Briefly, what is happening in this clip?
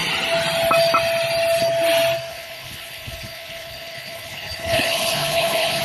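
Handheld electric paint spray gun running: a steady motor whine with the hiss of the spray.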